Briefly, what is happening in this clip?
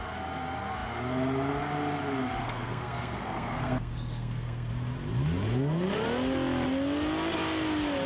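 Jeep Wrangler engines revving up and down in repeated short blips while climbing a rutted dirt track under load.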